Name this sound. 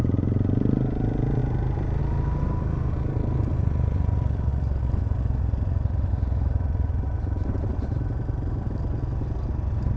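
motorcycle engine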